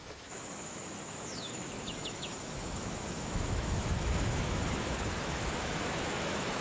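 Outdoor ambience: a steady high hiss with a fast-pulsing high buzz, starting abruptly about half a second in. A few short high chirps come about one and a half to two and a half seconds in, and a low rumble builds from about three and a half seconds in.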